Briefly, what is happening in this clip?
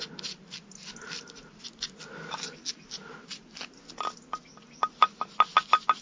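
Parang blade working a dry stick into tinder shavings: a string of short scraping strokes and clicks.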